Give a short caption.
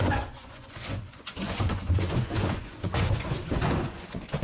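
Large cardboard shipping box being pulled up and off a steel crate.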